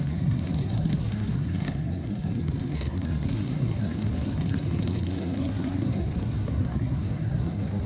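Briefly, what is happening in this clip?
Several motorcycle engines running at low speed as the bikes pull away one after another, giving a steady, deep engine sound.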